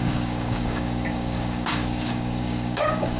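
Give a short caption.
Steady hum of an aquarium air pump.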